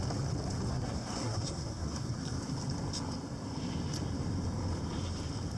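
Steady low rumble of a van driving through shallow river water, heard from inside the cabin, with a few light clicks and rattles.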